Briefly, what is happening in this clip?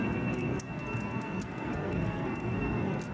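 Steady drone of running air-conditioning plant machinery with a constant high whine, overlaid by small irregular metallic clicks of a hand tool working on the thrust-bearing temperature-sensor terminal.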